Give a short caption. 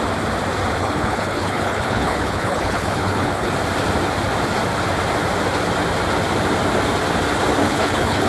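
Claas Lexion 760 TerraTrac combine harvesting maize: a steady engine and threshing roar with a low hum under it, growing louder as the machine approaches.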